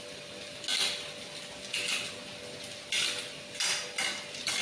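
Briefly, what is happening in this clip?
Metal kitchen tongs clinking against a stainless-steel strainer bowl and a frying pan as spaghetti is lifted and tossed into the sauce.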